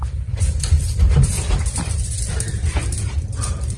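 Soft footsteps on a carpeted floor, a few dull thuds, over a steady low rumble.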